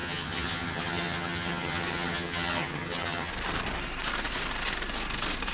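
Steady running hum of a Burlak six-wheeled all-terrain vehicle's engine close by, with a thump just after the start and scattered footsteps on snow-covered ice.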